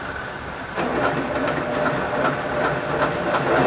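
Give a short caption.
Electric domestic sewing machine stitching a seam.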